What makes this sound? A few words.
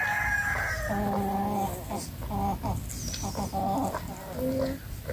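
rooster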